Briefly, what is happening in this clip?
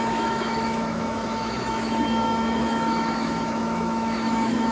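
Sanitaire commercial upright vacuum cleaner running steadily, its motor giving a constant whine, as it is pushed back and forth over frieze carpet.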